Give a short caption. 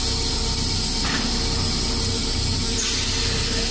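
Pulp molding machine for paper shoe trees running.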